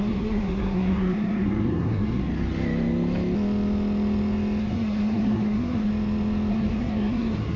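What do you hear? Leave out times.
Ducati Panigale V4's V4 engine heard onboard. It runs steadily at low speed.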